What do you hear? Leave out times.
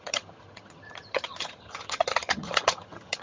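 Thin black plastic seedling tray crackling and clicking as seedlings are prised out of its cells with a knife blade.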